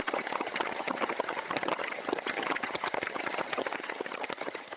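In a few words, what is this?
rain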